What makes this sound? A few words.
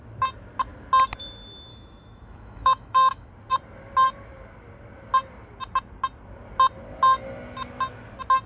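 metal detector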